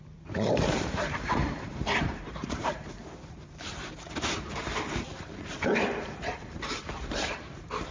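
A dog making short, scattered vocal sounds, the loudest about five and a half seconds in.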